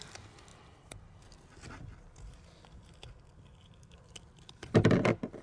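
Fingers prying a recovered bullet out of a block of clear ballistic gel: faint scattered clicks, taps and soft handling sounds, with a louder thump or rustle about five seconds in.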